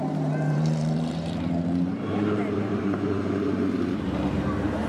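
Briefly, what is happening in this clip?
Engines of vintage sports and racing cars passing slowly at low revs over crowd chatter.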